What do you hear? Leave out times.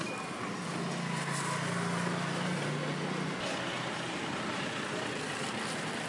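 Street traffic.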